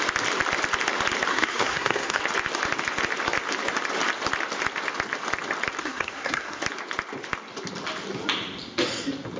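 A hall full of children applauding: dense clapping that thins out and fades toward the end.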